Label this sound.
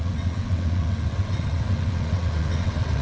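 diesel locomotive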